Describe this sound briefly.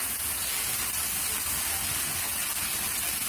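Hot oil sizzling steadily around battered cabbage and potato pakora fritters deep-frying in a pan.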